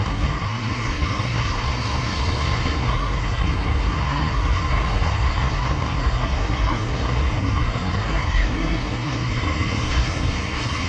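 KTM Duke 250's single-cylinder engine running hard at road speed, with heavy wind rush across the microphone. The engine note climbs slowly, jumps up sharply once about eight seconds in, then sinks slowly.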